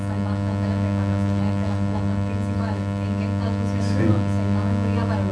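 Steady electrical mains hum, a low buzzing drone with faint voices underneath.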